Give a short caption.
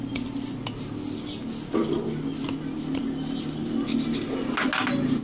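Stick welding on steel.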